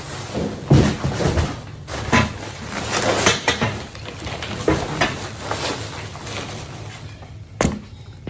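Plastic wrapping crinkling and rustling as an exhaust pipe section is unwrapped by hand, broken by several knocks and thumps as the pipe and its packaging are handled. The sharpest knock comes about a second in, another near the end.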